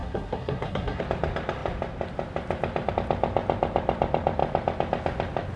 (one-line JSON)
{"title": "Cnr Lorne St & Wellesley St", "date": "2010-09-28 14:00:00", "description": "Atmospheric sounds emitted during construction of Auckland Art Gallery", "latitude": "-36.85", "longitude": "174.77", "altitude": "1", "timezone": "Pacific/Auckland"}